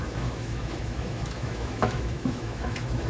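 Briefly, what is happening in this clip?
Plastic spoon stirring and scraping a thick tomato-paste sauce with diced bell peppers in a nonstick frying pan, with a light sizzle and a few sharp knocks of the spoon against the pan.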